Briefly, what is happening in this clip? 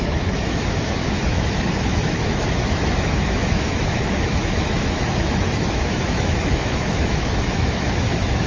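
Muddy floodwater pouring over the overflowing Siji Dam spillway and churning below it: a loud, steady rushing of water.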